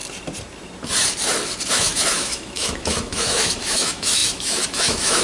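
A number 12 flat brush loaded with white acrylic paint being stroked back and forth across a stretched canvas: a run of short, scratchy brushing strokes that starts about half a second in.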